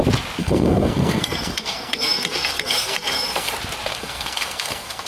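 Roofers hammering on the roof: irregular sharp knocks from more than one hammer, with a low rumble in the first second.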